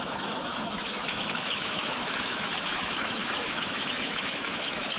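A large audience applauding steadily after a joke in a speech. The recording is old and dull, with the treble cut off.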